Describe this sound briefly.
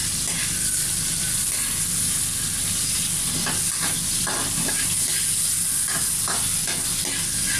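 Sliced green tomatoes and ginger sizzling in hot oil in a wok, with a spatula scraping and knocking against the pan at irregular moments.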